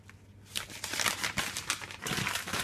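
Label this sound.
paper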